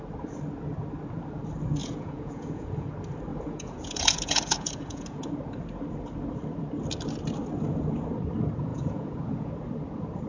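Car driving slowly, heard from inside: a steady low engine and road rumble, with a brief cluster of clicks and rattles about three and a half seconds in and a few more about six and a half seconds in.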